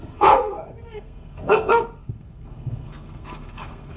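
Dogs barking in play: one loud bark about half a second in, then two quick barks near the two-second mark, and fainter barks later.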